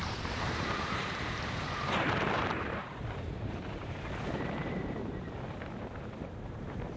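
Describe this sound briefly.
Wind rushing over a GoPro HERO5 Black's microphone in paraglider flight: a loud, steady blast of wind noise that swells a couple of times.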